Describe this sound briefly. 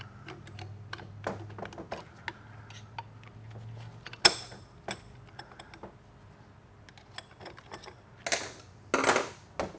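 Metal clicks and clinks of a TH350 transmission clutch drum being taken apart by hand, a hand tool working inside the drum and steel clutch plates clattering against the drum and the steel bench.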